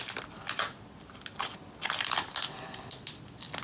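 Foil Pokémon booster pack wrapper crinkling in the hands as it is opened: scattered short, sharp crackles, with a quiet gap about a second in before the crackling starts again.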